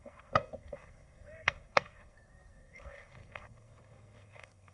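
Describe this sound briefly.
Shotgun shots on a driven grouse drive.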